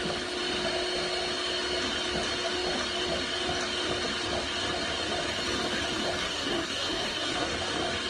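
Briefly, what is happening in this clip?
Electric hand mixer beating egg yolks in a stainless steel bowl.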